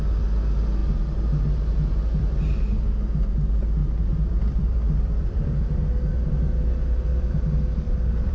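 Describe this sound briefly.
Mitsubishi Lancer EX (A172) engine and road noise heard inside the cabin while driving slowly.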